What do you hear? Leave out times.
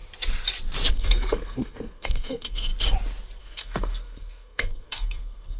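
Metal scraper digging and prying through packed moulding sand around freshly poured metal castings, with irregular scrapes and clinks as the blade strikes the castings and the metal flask frame and lumps of sand break away.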